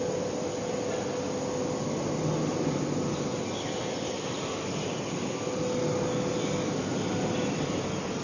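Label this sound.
machinery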